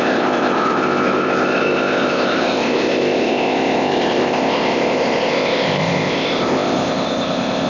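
Radio-controlled scale model truck driving: a steady whine of its motor and gears, with several pitches sliding slowly up and down.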